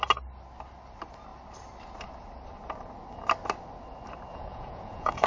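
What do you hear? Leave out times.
Scattered clicks, knocks and rattles of hands working on plastic engine-bay parts, such as the intake hose and air filter housing being unclipped and moved, over a steady low hum.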